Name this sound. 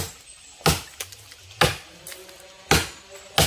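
wood chopping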